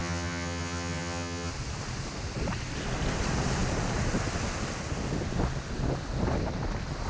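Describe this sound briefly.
Choppy ocean surf breaking and washing up the shore.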